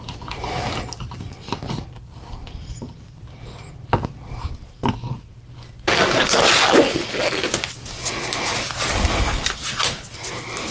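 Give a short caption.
Silicone spatula stirring liquid resin in a plastic cup, faint scraping and light ticks.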